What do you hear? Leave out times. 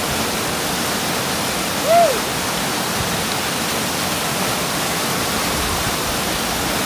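Continuous rushing of river whitewater pouring through a standing wave rapid.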